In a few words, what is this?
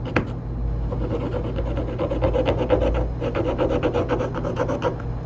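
repair tool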